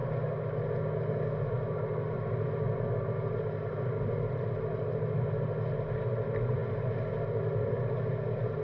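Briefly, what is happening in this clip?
Seven Marine 557 outboard's supercharged V8 idling steadily, with no change in pitch.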